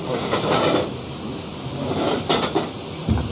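Rustling, scraping and knocking close to the table microphones as one man gets up from the seat and another sits down in front of them, with a low thump a little over three seconds in.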